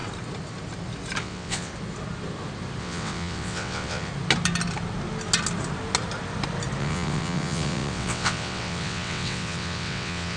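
Metal tongs and skewers clicking against a stainless steel bowl and chopping board in a few scattered sharp clicks, over a steady low hum of street background noise.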